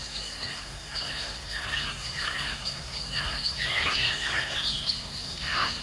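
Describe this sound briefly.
Tropical forest birds calling.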